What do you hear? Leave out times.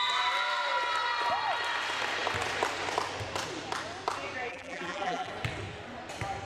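Volleyball rally: the ball slapping off players' hands and thudding on the floor, with players and spectators shouting and cheering.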